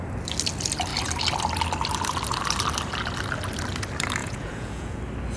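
Tea poured from a porcelain teapot into a china cup, a splashing stream whose pitch rises as the cup fills. It starts about half a second in and stops about four and a half seconds in.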